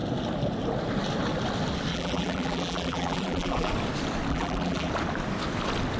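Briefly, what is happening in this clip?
Steady rush of fast-flowing river water.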